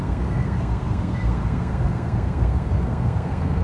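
Steady low rumble of road traffic on a multi-lane road.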